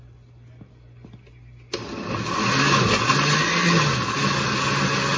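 Countertop blender switched on about one and a half seconds in, its motor running loud as it grinds a jar of soaked ancho chiles, garlic, onion and spices in liquid into an adobo; the motor's pitch dips and rises as the contents churn.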